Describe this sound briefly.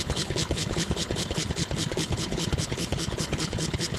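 Kubota Type AH 2 hp single-cylinder oil engine running steadily, a fast even beat of firing and valve gear with no change in speed.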